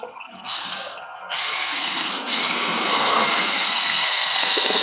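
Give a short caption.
Cordless drill running in bursts as it bores into a wooden board, with a steady high motor whine.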